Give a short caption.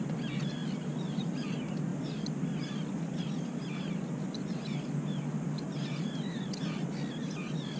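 A flock of seabirds calling over open water, many short high calls repeated throughout, over a steady low rumble.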